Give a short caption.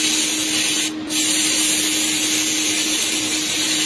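Sandblasting gun in a blast cabinet hissing steadily as it strips rust off a steel part, over a steady low hum.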